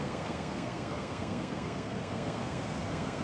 Netherlands, Ameland - Ameland Beach (paal 22)
calm sea, no wind